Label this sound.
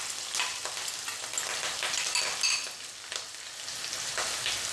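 frying onions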